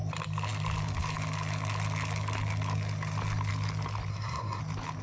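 Fishing reel being cranked to wind in line, its gears giving a rapid ticking, with a sharp click about half a second in. A steady low hum runs underneath.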